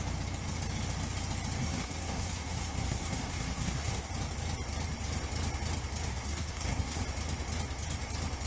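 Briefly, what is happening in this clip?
Cold start of a 1964 VW Beetle's air-cooled 1500cc flat-four.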